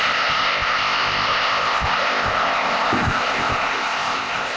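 Chopped onion sizzling in hot oil in a pot, a loud steady hiss, with a few soft knocks of a wooden spatula as it is stirred.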